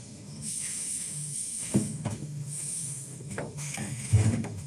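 Semi-automatic toilet-roll bagging machine working on compressed air: a loud hiss of air starting about half a second in and lasting over a second, a shorter hiss near the middle, and several sharp mechanical knocks as its pneumatic parts move.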